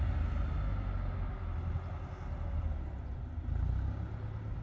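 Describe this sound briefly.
Engine of a slow-moving loaded farm vehicle running with a steady low rumble that rises and falls in loudness.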